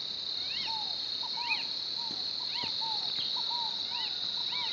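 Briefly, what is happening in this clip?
Birds calling in scrubland, many short repeated calls.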